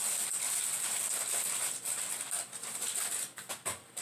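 Brown paper takeout bag rustling and crinkling as hands dig through it. The crackle dies away a little before the end.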